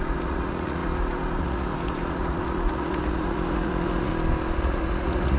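Suzuki DR250S single-cylinder four-stroke engine running at a steady pitch while the motorcycle rides along.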